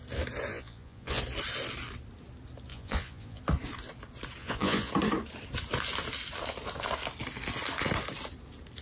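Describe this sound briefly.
Plastic shrink wrap on a boxed album being cut with scissors and peeled off.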